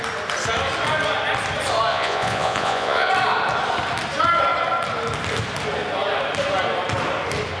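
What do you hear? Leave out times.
Indoor basketball game: a ball bouncing on the gym floor, with players' voices calling out, echoing in a large hall.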